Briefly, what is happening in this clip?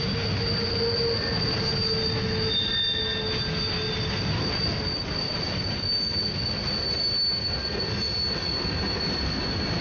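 Mixed freight train rolling past, its cars making a steady rumble on the rails. Several shrill wheel squeals come and go on top of it.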